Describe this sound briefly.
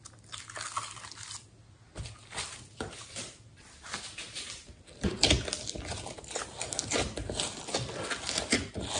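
Hands squishing and kneading glossy slime mixed with clay and foam beads: sticky crackling and crunching.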